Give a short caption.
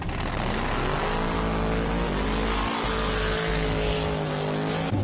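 Drag racing car engine at full throttle, its pitch rising as the car accelerates down the strip.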